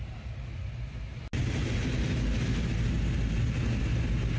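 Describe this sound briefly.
Cars with V8 engines running at low speed, with a few revs that rise and fall in pitch.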